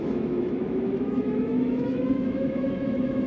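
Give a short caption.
Airbus A321 jet engines spooling up, as for takeoff, heard from inside the cabin.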